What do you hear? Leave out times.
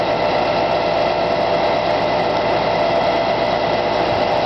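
Diesel engine of a truck-mounted hydraulic knuckle-boom crane running steadily while the crane hoists a crawler dozer, with a steady whine held over the engine noise.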